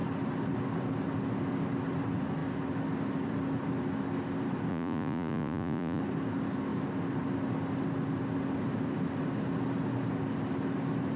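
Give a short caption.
Steady road and engine noise heard inside a car cabin at motorway speed, with a constant low hum.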